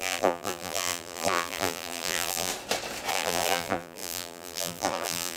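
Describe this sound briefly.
Foil-wrapped trading card packs being pulled from a cardboard hobby box and handled: repeated crinkling and rustling of the foil wrappers with light taps and clicks as they are set down.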